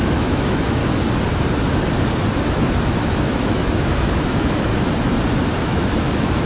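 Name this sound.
river rapid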